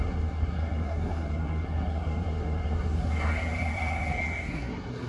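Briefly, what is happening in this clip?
Steady low rumble of a diesel-electric locomotive's engine idling while it is turned on the turntable.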